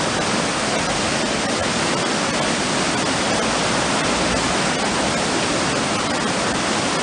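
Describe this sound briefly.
River water pouring steadily over a low weir, a constant rushing sound.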